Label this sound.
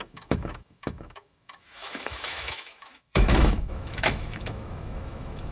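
clock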